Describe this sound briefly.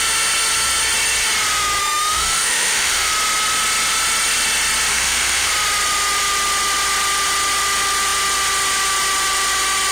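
MJX F45 RC helicopter in flight, heard from its own onboard camera: a steady high electric whine from its motors and rotors.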